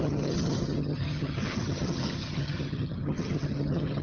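Wind buffeting the microphone: a loud, uneven low rumble that rises and falls in gusts.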